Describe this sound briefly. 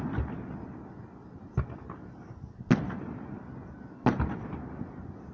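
Aerial firework shells bursting at a distance.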